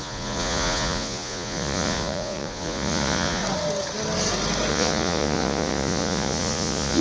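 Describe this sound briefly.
Nissan Navara pickup's engine running at low revs as it crawls uphill in four-wheel-drive low range through tall grass.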